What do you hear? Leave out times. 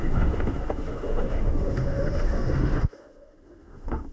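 Underwater noise picked up by a diving camera as the diver descends: a steady rush of water with crackling clicks.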